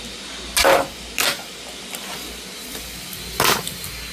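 Three short knocks and clicks, about a second in, half a second later, and again near the end, as a plastic jointed toy figure is handled and set down on a wooden floor.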